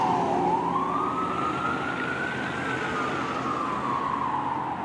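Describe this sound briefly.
Fire truck sirens on responding ladder trucks: first a siren wailing slowly up and down over the truck's engine; after a cut, another siren winds down in pitch in repeated sweeps with steady tones held alongside.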